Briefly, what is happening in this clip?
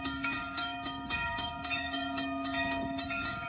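Grade-crossing bell ringing rapidly and steadily as the Virginia & Truckee 4-4-0 steam locomotive Inyo passes.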